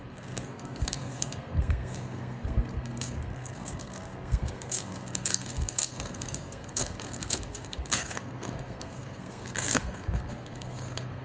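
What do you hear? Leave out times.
Foil trading-card booster pack being torn open and crinkled by hand: a long run of sharp crackles and tearing rustles.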